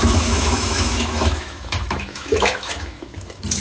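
Shower water spraying onto a wet dog and the shower tray, cutting off after about a second; then a few scattered splashes and light knocks.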